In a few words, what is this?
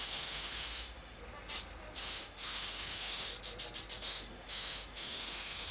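robot motor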